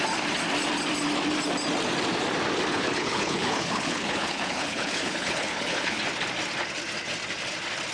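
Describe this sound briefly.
Homemade 18-inch gauge battery-electric trolley car running along its track, its wheels clattering on the rails.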